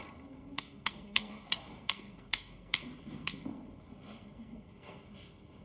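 A run of about seven sharp metallic clicks over two seconds as pliers grip and work on the metal head of a contra-angle dental handpiece.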